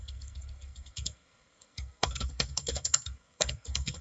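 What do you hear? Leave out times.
Typing on a computer keyboard in several short runs of key clicks.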